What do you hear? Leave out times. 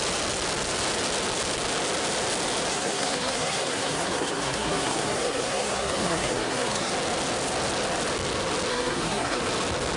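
Twin model jet turbines of a quarter-scale RC Convair F2Y Sea Dart running at high power: a steady, loud jet noise mixed with the hiss of spray as the seaplane accelerates across the water on its hydro-skis.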